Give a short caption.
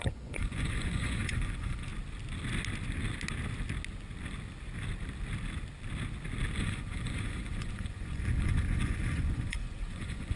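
Scattered sharp knocks and bumps over a low wash of water.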